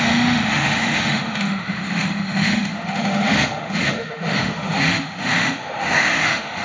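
Monster truck's big engine running hard, surging in repeated throttle bursts about every three quarters of a second as the truck climbs onto and drives over a row of cars.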